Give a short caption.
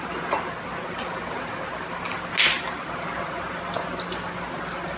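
Crab leg shells cracking and snapping as meat is picked out by hand: a few sharp, separate cracks.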